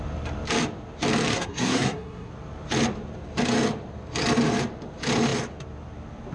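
Cordless drill with a nut-driver bit, run in seven short bursts of whirring.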